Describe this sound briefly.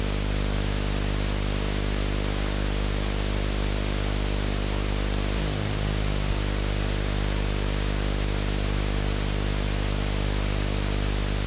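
Steady electrical hum and hiss with no live sound: the camcorder's microphone was unplugged, so only the recorder's own hum and noise were captured.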